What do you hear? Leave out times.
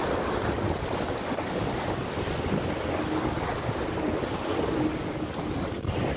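Strong wind buffeting the microphone over the rush and splash of choppy water against the hull of a Laser dinghy sailing fast, heeled in gusty conditions.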